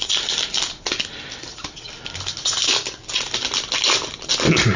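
Foil wrapper of a Magic: The Gathering booster pack crinkling as it is torn open by hand, in short irregular bursts.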